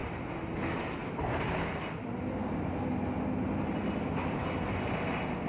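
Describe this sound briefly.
Inside a VDL Citea LLE city bus on the move: the Cummins natural-gas engine runs with a steady drone under road noise and the rattle of the body and fittings.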